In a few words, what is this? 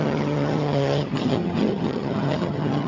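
monster truck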